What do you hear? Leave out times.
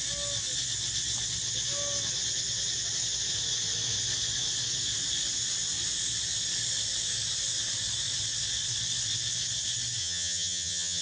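Steady high-pitched insect chorus that holds level without a break.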